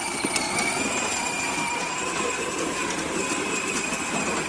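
Battery-powered ride-on toy tractor driving along, its electric motor and gears giving a steady whine over the rumble of its wheels rolling on paving stones.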